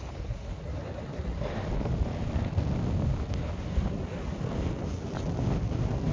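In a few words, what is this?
wind noise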